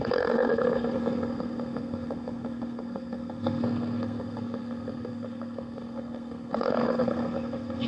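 P-SB7 spirit box sweeping radio stations: a steady hum with rapid faint clicking, broken by loud bursts of static about half a second in and again about six and a half seconds in, with a weaker one about three and a half seconds in.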